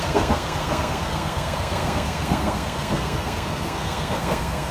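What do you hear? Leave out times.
Chikuho Electric Railway 3000 series electric car running at speed, heard from inside with the windows open: the growl of its nose-suspended traction motors over wheel-and-rail running noise and scattered clicks from the track.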